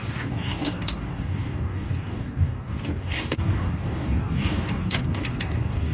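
Ratchet on the harmonic balancer bolt turning the crankshaft by hand, with creaking and a few sharp clicks as the stretch-fit serpentine belt is worked onto the pulley.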